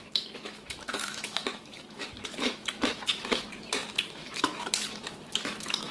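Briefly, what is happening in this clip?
Crispy fried pork knuckle skin crackling as it is pulled apart by hand, a scatter of sharp cracks.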